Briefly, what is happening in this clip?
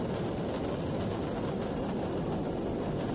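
Homemade rail cart under way: its Suzuki 125cc two-stroke engine runs steadily while the steel wheels roll along the rails.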